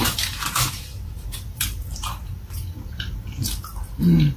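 Close-miked eating sounds: chewing, wet lip smacks and small clicks, with a sharp click about half a second in. A short hummed murmur about four seconds in.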